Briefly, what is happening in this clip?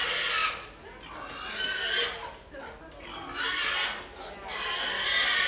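Show pigs squealing and grunting several times.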